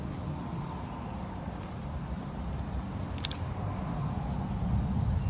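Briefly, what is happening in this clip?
Outdoor garden ambience.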